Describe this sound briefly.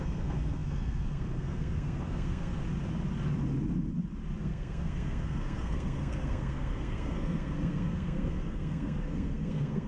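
Steady road, tyre and wind noise inside the cabin of a Tesla Model 3 Mid Range RWD electric car driven hard at track speed, with no engine sound.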